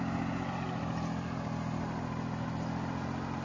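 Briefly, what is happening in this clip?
Mini tractor's diesel engine running steadily while driving a boom sprayer's pump, slowly getting fainter as the tractor moves away.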